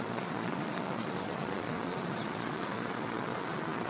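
Steady road and engine noise of a car driving along, heard from inside the cabin, with a few faint ticks.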